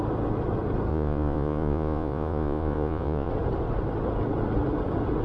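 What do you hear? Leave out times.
Motorcycle riding at a steady speed: its engine and the rush of wind and road noise make an even, steady rumble.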